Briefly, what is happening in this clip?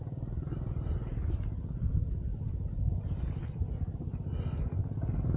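A steady low rumble with a fine pulsing grain, with a few faint higher sounds over it.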